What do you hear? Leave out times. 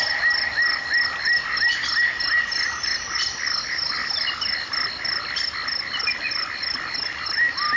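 A chorus of animal calls in a nature recording.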